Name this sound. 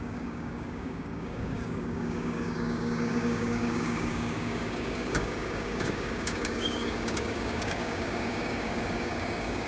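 truck engine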